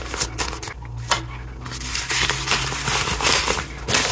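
Paper banknotes rustling softly as they are handled and sorted, with a few light taps, one about a second in and another near the end.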